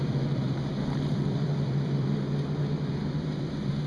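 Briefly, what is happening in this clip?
Outboard motors on tournament fishing boats running at high speed as boats pass one after another. The engine note shifts in pitch as each boat goes by, over a steady rush of wind and water.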